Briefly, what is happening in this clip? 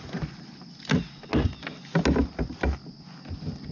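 Irregular knocks and thumps on a plastic kayak hull as a small bass is handled and unhooked in a rubber landing net.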